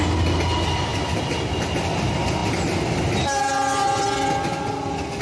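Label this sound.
train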